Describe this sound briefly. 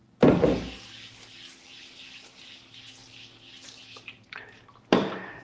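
Soft wheel brush scrubbing a wet wheel barrel with plain water: spells of bristle swishing.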